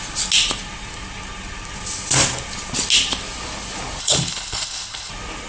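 Spring-loaded desoldering pump (solder sucker) snapping and clacking as it is fired on a solder joint of the circuit board and re-cocked: about five short, sharp clicks, the loudest at the start and in the middle, with a double click just after.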